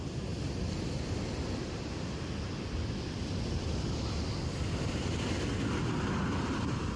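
Ocean surf breaking and washing up the beach, with wind rumbling on the microphone. The surf swells louder about five and a half seconds in.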